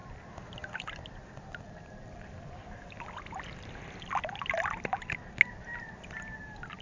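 Lake water lapping and sloshing against the side of a small boat, with a short spell of splashing about four seconds in and a sharp tick just after. Faint bird calls are heard in the background.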